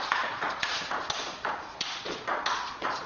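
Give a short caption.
Table tennis ball clicking fast back and forth between the bats and the table during a rally.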